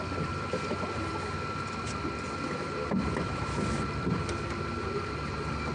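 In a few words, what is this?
machine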